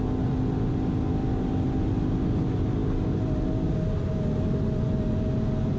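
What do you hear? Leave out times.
Ford Fiesta ST's 1.5-litre turbocharged three-cylinder engine pulling hard at high autobahn speed, heard inside the cabin over steady wind and tyre noise.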